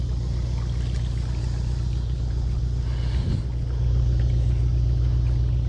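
Steady low engine drone of a large ship on the river, getting a little louder about three and a half seconds in.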